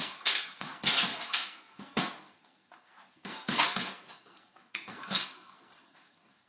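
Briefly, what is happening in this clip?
Boxing gloves punching a hanging heavy bag.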